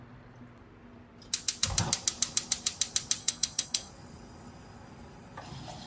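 Gas stove burner being lit: the piezo igniter clicks rapidly, about seven clicks a second for some two and a half seconds, with a low thump as the gas catches. The burner then burns with a steady hiss, a little louder from about five and a half seconds in.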